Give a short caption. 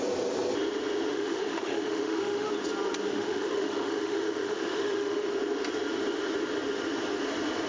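Jet engines of NASA's Shuttle Training Aircraft, a modified Gulfstream II, running: a steady turbine roar with a thin high whine.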